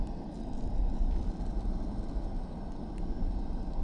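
Propane camp stove burner running under a frying pan: a steady low rush, with a couple of light taps as the burrito is handled in the pan.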